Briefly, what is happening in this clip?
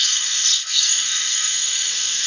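Metal lathe running with a steady whine from its drive and gears while a grooving tool cuts a groove into the spinning metal bar. A few light clicks come first.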